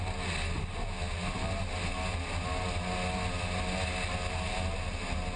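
Racing powerboat's outboard engine running hard at speed, heard from a camera mounted on the boat, with heavy wind and spray noise. The engine note holds steady with a slight waver.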